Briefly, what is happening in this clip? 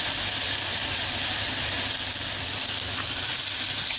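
Minced garlic and ginger sizzling in hot oil in a clay pot.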